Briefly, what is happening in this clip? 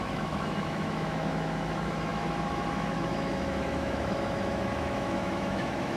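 Isuzu diesel engine of a 3-ton forklift running steadily, its note shifting several times as the hydraulics work the bale clamp arms. A few sharp clunks.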